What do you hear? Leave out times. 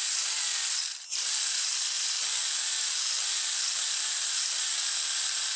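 3D-printed air-powered Wankel rotary engine running on compressed air: a loud hiss of rushing air over a whir whose pitch rises and falls as the rotor speeds up and slows. The air is shut off and reopened several times.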